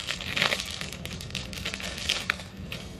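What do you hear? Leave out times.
Clear plastic packaging crinkling and crackling in the hands as a pair of earrings is unwrapped.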